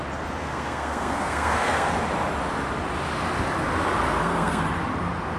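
Wind buffeting the microphone outdoors, a steady rushing noise that swells twice, about one and a half seconds in and again near the end.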